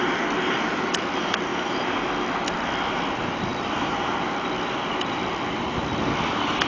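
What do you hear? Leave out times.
Boeing 757-200's twin turbofan engines running at taxi power: a steady rushing jet noise with a faint high whine.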